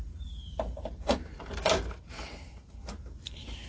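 Electrical plugs being pushed into the outlets of a power strip and handled: a few sharp clicks and knocks, the loudest about two seconds in, over a faint low hum.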